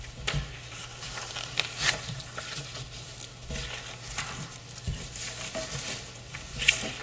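Sheets of paper rustling and pages being turned and shuffled on a table, with scattered small taps and handling noises and a dull thump near the end, over a steady low hum.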